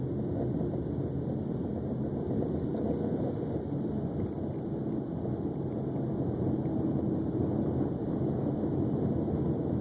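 Steady low drone of a car's engine and tyre noise heard from inside the cabin while driving at an even speed, with a faint steady hum.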